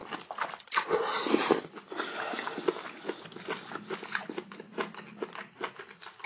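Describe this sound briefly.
A person eating close to the microphone: chewing and crunching through seaweed soup with rice and kimchi, with several louder bites and mouthfuls scattered through.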